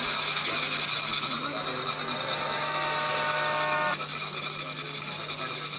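Continuous fine metallic rasping of a chak-pur, the ridged metal funnel used to lay sand in a mandala, as a rod is rubbed along its ridges to make the coloured sand trickle out. A faint held tone underneath stops about four seconds in.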